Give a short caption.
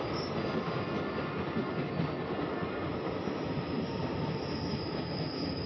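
Passenger train running, heard from on board: a steady rumble and rattle of wheels on rail.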